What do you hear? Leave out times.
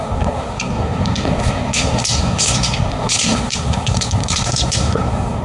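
Handling noises of hands working with greased propeller-shaft parts: scattered light clicks and short rustling scrapes.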